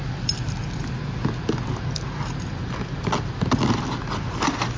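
Light clicks and clinking of a gold chain necklace being handled and hung on a jewelry display bust, with a run of louder clicks in the later part.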